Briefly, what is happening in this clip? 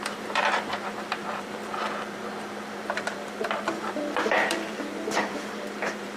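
Irregular clicks and clacks of test leads being handled: alligator clips set down on a plywood board and banana plugs pushed into a bench power supply's terminals, over a steady low hum.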